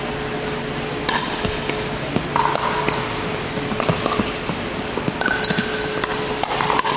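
Pickleball paddles knocking a hollow plastic ball back and forth in a rally, a series of sharp hits at uneven spacing, with short high squeaks of sneakers on the hardwood court between them.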